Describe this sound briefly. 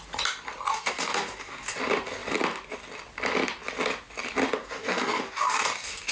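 Hard clear ice, frozen in a plastic water bottle, being bitten and chewed: a rapid run of sharp crunches and cracks.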